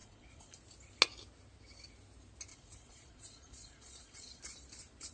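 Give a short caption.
Small metal clicks and ticks as a compact backpacking stove is handled, threaded onto a Coleman fuel canister and its folding pot-support arms set out, with a few sharper clicks among them.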